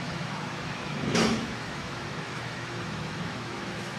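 One short crinkle of newspaper wrapping about one and a half seconds in, over a steady low room hum.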